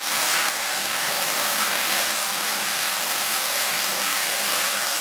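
Steady, even hiss of stovetop cooking from a pot of broccoli on a gas hob, starting abruptly a moment in and holding level throughout.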